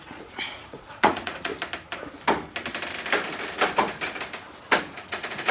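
Irregular taps and clicks of footsteps on a concrete patio floor, a few a second and uneven in strength, from a person walking with dogs.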